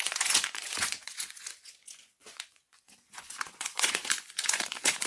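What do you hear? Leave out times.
A plastic poly mailer bag being crinkled and torn open by hand, with dense plastic crackling and rustling.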